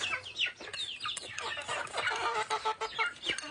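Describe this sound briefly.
Chickens clucking almost continuously, with close-up chewing and slurping of food mixed in.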